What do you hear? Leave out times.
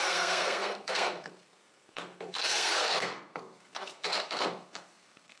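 Cordless drill-driver running in bursts as it drives wood screws through a plywood flange into a plywood disc.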